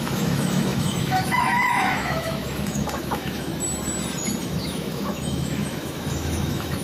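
A single animal call about a second in, lasting about a second and dropping in pitch at the end, over a steady low background noise.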